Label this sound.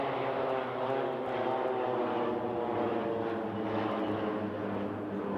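propeller aircraft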